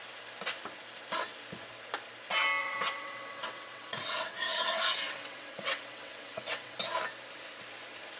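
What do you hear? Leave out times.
Curry paste of ground spices and garlic sizzling steadily in hot oil in a metal pot, frying to release the spices' aromas. A slotted metal spoon stirs it, scraping and clinking against the pot at irregular intervals.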